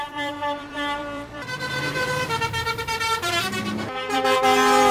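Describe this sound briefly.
Truck air horns blowing chords of several tones at once.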